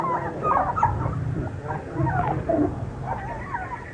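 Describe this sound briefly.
Young puppies whimpering faintly: a run of short, wavering high squeaks one after another.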